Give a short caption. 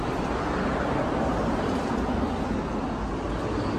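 Steady street noise with road traffic running by.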